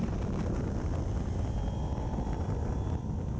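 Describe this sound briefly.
2019 Kawasaki Ninja 400's parallel-twin engine running at track speed through an aftermarket full exhaust, its note rising and falling as it is revved and shifted, under heavy wind rush on the microphone.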